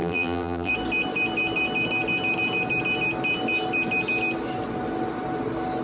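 Rapid train of short, high-pitched key beeps from the touchscreen control panel of a cavitation/RF slimming machine as the decrease button is pressed, stepping the working time down. The beeps stop about four seconds in, leaving a steady low hum.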